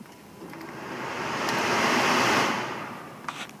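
Climate-control blower fan of a 2014 Honda Ridgeline, a rush of air swelling up over about two seconds after being switched on, then dying away near the end.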